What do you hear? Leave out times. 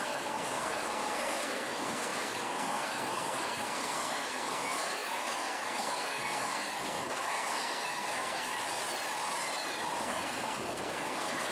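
Double-stack intermodal container train passing at about 70 mph. Steel wheels on the rails make a steady, loud rush, broken by repeated clicks as the wheels cross the rail joints.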